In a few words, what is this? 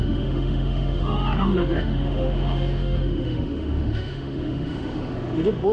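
motor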